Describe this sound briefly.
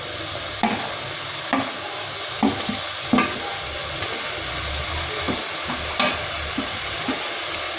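Chopped leafy greens sizzling faintly and steadily in a clay pot while being tipped in and stirred with a wooden spatula.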